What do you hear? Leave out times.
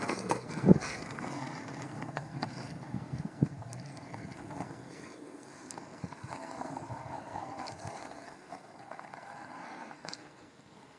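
Small hard wheels of a waveboard or longboard rolling on an asphalt road, a steady rough rumble broken by a few sharp knocks and clacks.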